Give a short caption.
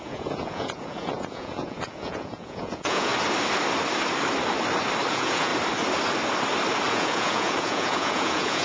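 Wind rushing over the microphone and sea water surging and breaking along the hull of a Class40 racing yacht driving hard through rough seas.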